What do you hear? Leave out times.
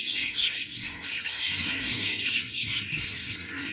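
A dense chorus of many birds chirping and chattering over the fields.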